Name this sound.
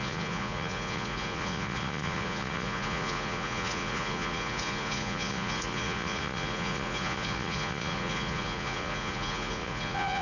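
train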